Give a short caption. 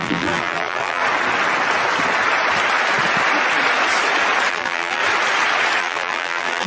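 Studio audience applauding steadily.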